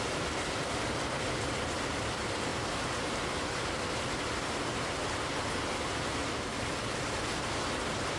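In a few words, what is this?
rain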